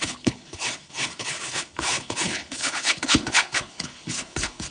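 A metal spoon scraping crumbly cottage cheese off a plastic tray into a metal bowl: a string of irregular scrapes with light clicks and knocks against the tray and bowl.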